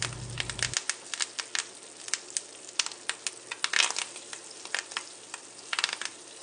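Fresh rue sprigs frying in hot melted butter in a frying pan as they are swirled around: a faint sizzle broken by many irregular sharp crackling pops as water in the fresh herbs spatters.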